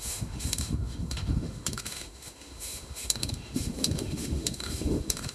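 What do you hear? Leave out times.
Aerosol can of etch primer being handled and shaken, its mixing ball clinking in short rattles, over a heavy low rumble of wind on the microphone.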